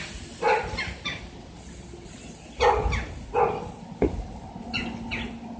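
Footsteps crunching in cold snow, a step every half second to a second, with a sharp click about four seconds in.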